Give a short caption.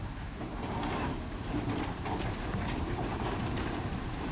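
Komatsu crawler bulldozer working: its diesel engine runs steadily under a continuous rattle and clatter of steel tracks and stone.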